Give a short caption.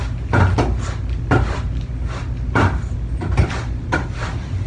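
Broom strokes going over a floor, a row of faint regular scrapes and ticks.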